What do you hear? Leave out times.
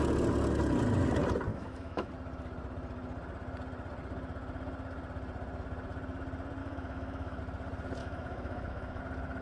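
Honda Gyro X (TD01) late-model 49 cc single-cylinder two-stroke engine running loud under way.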